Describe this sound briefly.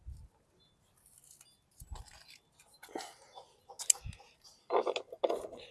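Irregular metallic clicks, clinks and knocks of a socket wrench working the hub nut of a lawn mower's plastic rear wheel while the wheel is handled.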